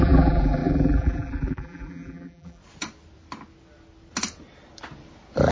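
A big cat's roar, loudest at the start and fading away over about two seconds. A few sharp clicks follow in the quieter stretch, and a short low burst of sound comes near the end.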